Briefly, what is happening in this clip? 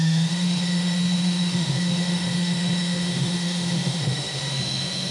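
Cordless drill with a 3/16-inch bit running slowly, drilling a hole through a guitar's glued-on wooden bridge.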